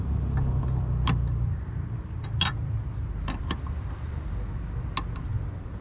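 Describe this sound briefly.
Metal hand tools clinking and clicking irregularly as a wrench is fitted to and turned on the power-steering pressure-line fitting of a hydroboost brake booster, and tools are picked out of a toolbox. The clicks are sharp and scattered over a low background rumble.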